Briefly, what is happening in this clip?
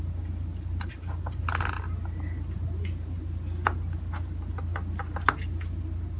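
Scattered light taps and sharp clicks from kittens playing on a hard floor.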